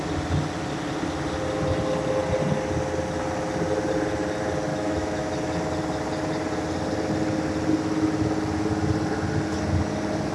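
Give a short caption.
A motor running steadily, with an even hum over a rough low rumble.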